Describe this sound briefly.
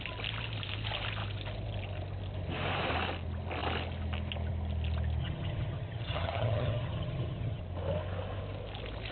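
African elephant bull drinking: water from its trunk gushing into its mouth and spilling back into the waterhole in several splashy bursts.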